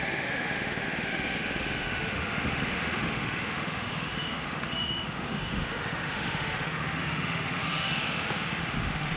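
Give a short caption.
Steady motor-vehicle engine noise with some rumble, and a run of short high beeps late on.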